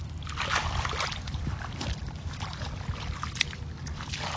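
Bare feet treading and sloshing through shallow muddy water, in uneven splashy bursts with a few short sharp splats.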